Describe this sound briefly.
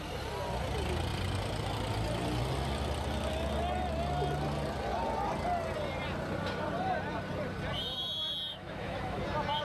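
John Deere 5210 tractor's diesel engine running steadily close by, under the shouts of a large crowd.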